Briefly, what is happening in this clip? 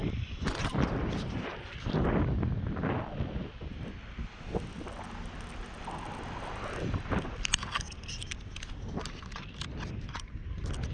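Wind buffeting a small handheld action camera's microphone high up on a parasail, a loud, uneven rumble broken by sudden gusty blasts.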